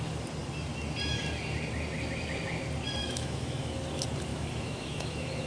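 Birds calling outdoors: a short call repeats about every two seconds, with a rapid trill about a second in, over a steady low rumble of background noise. A few faint sharp clicks.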